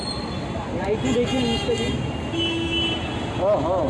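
Street traffic noise with a short, steady vehicle horn toot about two and a half seconds in, lasting under a second, among people's voices.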